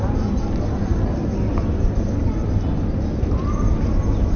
Grajski trg, Maribor, Slovenia - corners for one minute
one minute for this corner - grajski trg, hotel orel, entrance